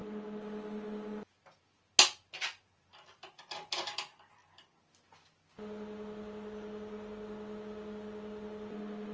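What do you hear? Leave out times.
Steady electric hum of a welding machine during tungsten-arc welding of small stainless steel tube parts, with a light hiss.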